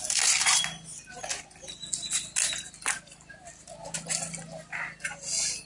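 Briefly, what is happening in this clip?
Banana leaves rustling and crinkling as they are handled and torn for wrapping tamales, with scattered small clicks and knocks from work at the table.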